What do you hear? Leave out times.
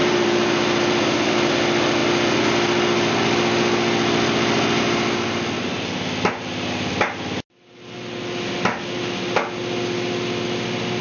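383 stroker Holden V8 with a Holley four-barrel carburettor running steadily.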